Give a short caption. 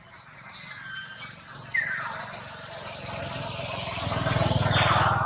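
Small birds chirping.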